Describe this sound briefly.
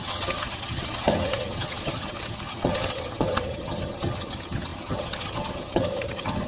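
Onions sizzling in a stainless steel frying pan while a wooden spatula stirs and scrapes, tapping and briefly ringing the pan.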